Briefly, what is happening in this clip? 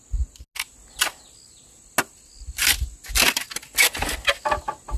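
Bamboo being cut and split with a blade: irregular sharp knocks and cracks coming in clusters, with a thin, steady, high insect buzz behind that drops out for a while.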